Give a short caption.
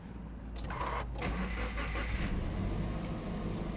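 Subaru Impreza 1.5i-L's EL15 1.5-litre flat-four boxer engine being started, heard from inside the cabin.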